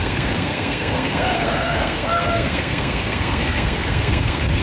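Steady, even, rain-like hiss of outdoor background noise, with a few faint, brief distant calls about one and a half to two and a half seconds in.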